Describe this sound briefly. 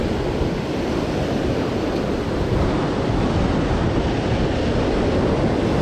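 Surf breaking and washing over shore rocks in a steady, heavy rush, with wind buffeting the microphone.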